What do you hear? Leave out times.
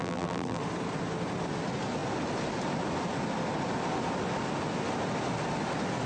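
Steady rumble and rush of a ferry under way, with faint steady tones under the noise.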